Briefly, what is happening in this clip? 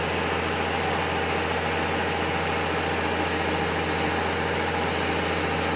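Concrete pump truck's diesel engine running at a steady speed while it pumps concrete through the boom hose into footing forms.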